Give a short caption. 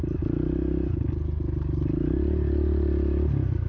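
Kawasaki KLX pit bike's small single-cylinder four-stroke engine, heard from on board the bike, revving up and down as it is ridden through the turns of a dirt track.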